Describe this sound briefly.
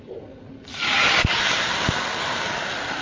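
Cumin, garlic and dried red chillies sizzling in hot oil in a non-stick pan, with scattered pops and crackles.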